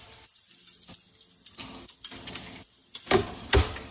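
Kitchen knife slicing a bell pepper on a plastic cutting board: quiet light cuts, then two sharp knocks of the blade on the board near the end.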